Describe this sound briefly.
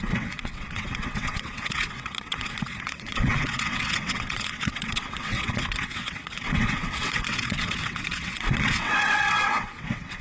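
Mountain bike rolling fast down a wet dirt trail.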